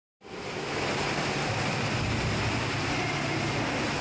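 Steady wash of water noise in an indoor swimming pool, with a low hum underneath, starting about half a second in.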